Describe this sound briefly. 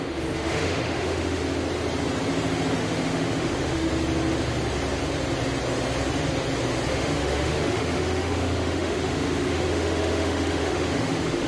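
International pulling tractor's engine running steadily on a hub dyno, its low tone stepping up and down a few times.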